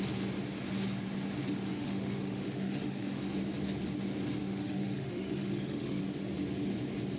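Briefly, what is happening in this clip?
Vaporetto water bus under way: its diesel engine runs with a steady low drone, over the constant rushing and churning of the wake water along the hull.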